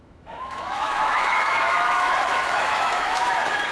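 A crowd applauding and cheering, swelling in about half a second in, with many voices calling out over the clapping.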